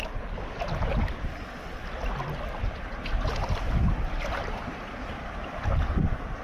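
Wind gusting on the microphone over moving water: low rumbling buffets at the start, about four seconds in and near the end, above a steady wash of water with small splashes and clicks.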